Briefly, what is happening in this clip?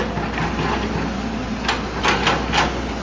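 Hydraulic excavator's diesel engine running steadily close by.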